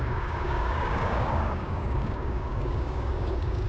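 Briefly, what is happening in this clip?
Wind rumble on a riding bicycle's camera microphone, with tyre road noise, a steady hum and scattered sharp knocks and rattles over the road surface.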